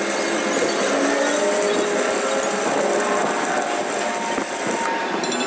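Stick welding arc crackling steadily as a broken truck front axle beam is welded. The sound changes near the end as the arc breaks off.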